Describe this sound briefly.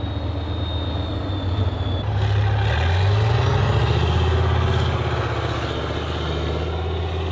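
Heavy 6x6 off-road trial truck's diesel engine revving up and down repeatedly.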